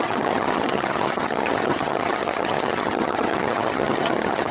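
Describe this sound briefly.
Steady rain falling on a camping tent and tarp.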